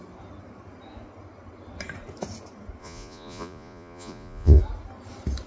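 Light clicks and ticks of a plastic syrup bottle being handled. About four and a half seconds in comes a dull thump as it is set down on the table, then a smaller knock.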